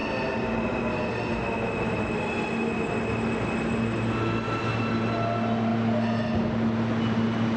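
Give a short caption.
R160A-1 subway train pulling into the station and braking to a stop. Its motors whine in a slow falling glide as it slows.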